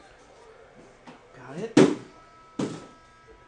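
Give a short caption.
A cardboard shipping case being opened and the shrink-wrapped card boxes inside handled: scattered rustling, scraping and knocks of cardboard and plastic wrap.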